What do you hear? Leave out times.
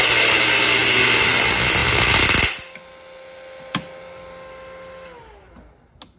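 Homemade spark gap Tesla coil running.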